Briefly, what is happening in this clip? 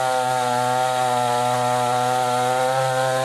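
Stihl MS 441 C two-stroke chainsaw running unevenly at lower speed.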